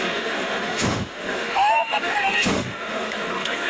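Crowd of spectators chattering at an outdoor match. There are two heavy thumps, one about a second in and the other near three seconds in, and a short pitched call in between.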